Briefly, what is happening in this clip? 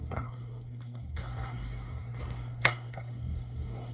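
Handling noise of a power cord and plug.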